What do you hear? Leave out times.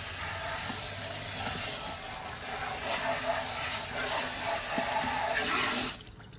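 Garden hose spraying water into the rubber-lined drum of a Frankford Arsenal rotary tumbler, rinsing it out.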